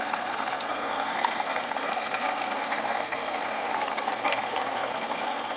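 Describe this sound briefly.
Aquarium equipment running: a steady dense crackling rattle with a hiss, unchanging throughout.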